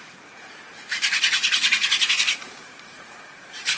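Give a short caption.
Hand-drill fire-making: a wooden spindle spun back and forth between the palms, its tip rubbing into a wooden fireboard to raise an ember by friction. It comes as a dry, pulsing rub in seven bouts.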